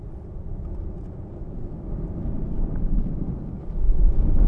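Ambrym volcano's lava lake churning and bursting: a deep, loud rumble that swells from about one and a half seconds in and is loudest near the end.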